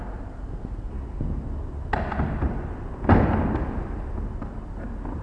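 Shad hard-plastic motorcycle luggage being handled on its mounting rack: a light click a little over one and a half seconds in, then a heavier plastic thump about a second later that echoes and fades in a large bare room.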